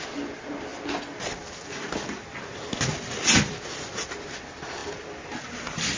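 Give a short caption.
Scattered soft handling sounds of dishes and food: rustles, light knocks and a few clinks of a spoon against plates and bowls.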